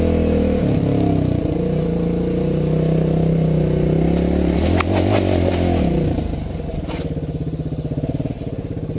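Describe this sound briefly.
Motorcycle engine running under a rider's throttle.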